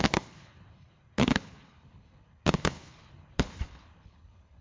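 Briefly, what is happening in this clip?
Daylight fireworks.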